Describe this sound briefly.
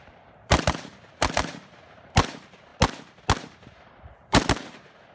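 Competition gunfire.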